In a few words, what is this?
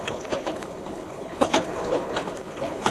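vehicle rattle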